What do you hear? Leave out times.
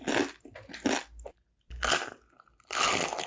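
Close-miked biting and chewing of candies and jelly sweets: a long run of sharp, crunchy bites, some quickly repeated, with longer stretches of chewing in between.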